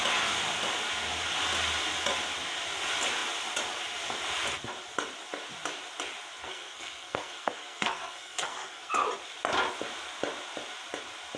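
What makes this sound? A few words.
frying pan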